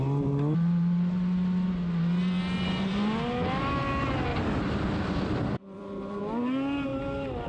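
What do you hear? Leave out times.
Snowmobile engine revving hard, its pitch rising and falling again and again as the throttle is worked on the climb.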